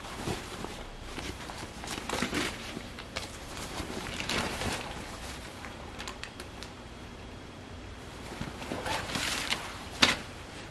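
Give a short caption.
Stiff denim fabric rustling and brushing in irregular swishes as hands handle a pair of trousers.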